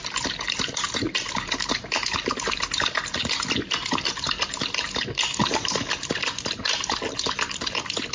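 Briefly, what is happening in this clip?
Pit bull eating and lapping a wet raw meal and watermelon smoothie from a bowl: a fast, irregular run of wet mouth clicks.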